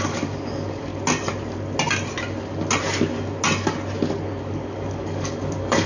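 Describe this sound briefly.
Clinks, knocks and scrapes of a plate and a cooking utensil against a stainless steel pot as chestnuts are tipped onto the chicken and the pot is stirred. They come in two spells.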